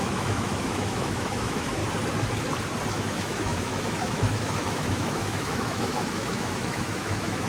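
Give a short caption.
Creek water rushing and splashing over rocks and small cascades, a steady even rush.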